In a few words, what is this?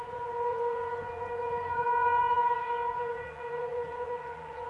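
tornado siren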